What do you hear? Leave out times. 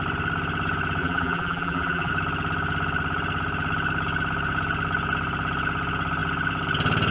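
Engine of a wooden outrigger boat (bangka) running steadily under way: a constant drone with a high whine.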